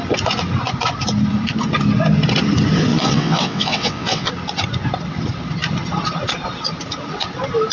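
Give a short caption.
A person chewing and smacking their lips while eating rice and meat, heard as many sharp wet clicks in quick, irregular succession.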